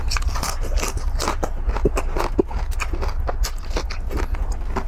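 Close-miked chewing and crunching of crispy deep-fried pork skin (crispy pata), with many irregular sharp crackles, over a steady low hum.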